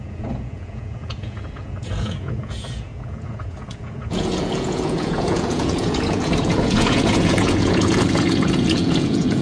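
Kitchen tap running, pouring onto boiled naengmyeon noodles in a strainer over a stainless-steel sink to rinse them. The water starts suddenly about four seconds in and runs steadily after that.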